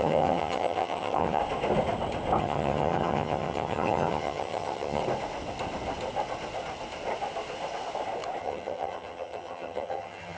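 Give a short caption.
Steam locomotive moving slowly, heard from its footplate: a steady hiss with frequent clanks and knocks from the running gear and the wheels over rail joints and points, and a few louder single knocks.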